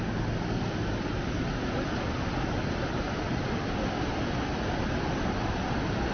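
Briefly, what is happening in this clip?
Floodwater of a stream swollen by heavy rain, rushing steadily as an even, unbroken noise.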